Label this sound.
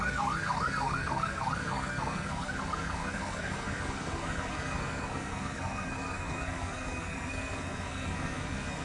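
siren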